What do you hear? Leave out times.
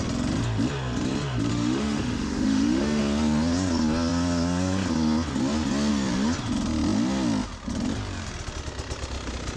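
Enduro dirt bike engine being revved hard up a steep climb, its pitch rising and falling with the throttle.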